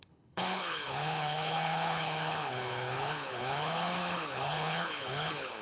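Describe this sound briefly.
Chainsaw cutting through a log.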